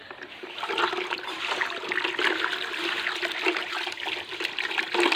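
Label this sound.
water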